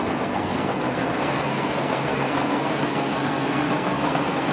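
Loaded semi-truck's diesel engine running hard at a steady pitch, with a thin high whine held above it.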